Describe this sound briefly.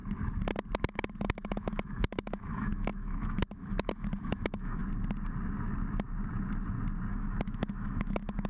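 Steady muffled rumble of a mountain bike ride picked up by a handlebar-mounted camera.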